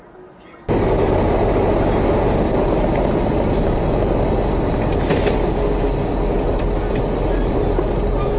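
Steady, loud rushing road and wind noise on a dashcam microphone, cutting in abruptly about half a second in, with a faint knock near the middle.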